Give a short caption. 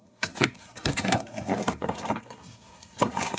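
Gear being handled aboard a fishing kayak.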